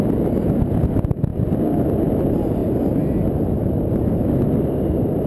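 Steady wind rushing over an action camera's microphone during a tandem paraglider flight, with a brief drop about a second in.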